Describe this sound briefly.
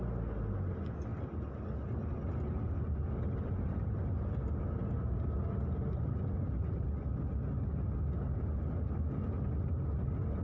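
Car driving on a dirt road, heard from inside the cabin: a steady low engine and road rumble.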